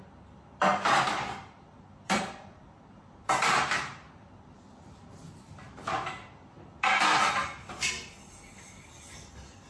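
Kitchenware being handled: a string of sharp knocks and scrapes of pots, utensils and dishes, six in about seven seconds, each dying away within a second.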